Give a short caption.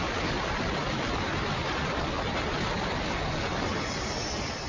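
Wind rushing over the microphone of a camera mounted low on a Harley-Davidson Heritage riding at road speed, with the V-twin engine running underneath.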